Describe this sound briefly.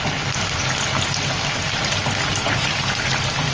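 Samosas deep-frying in hot oil in a wok: a steady crackling sizzle, with a couple of light knocks from the slotted spatula used to turn them.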